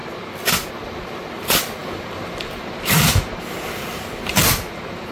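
Cardboard tear strip being ripped along a shipping box in four short pulls about a second apart, the third the loudest.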